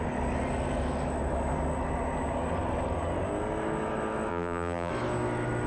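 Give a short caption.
A 1:40 RC model catamaran ferry's motors running under way, their whine rising and falling in pitch several times as the throttle changes, over a constant high whine and water noise.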